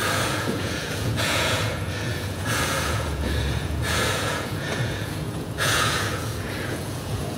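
A man breathing hard through mouth and nose, about five heavy breaths a second or so apart, as he catches his breath between sets of heavy kettlebell presses.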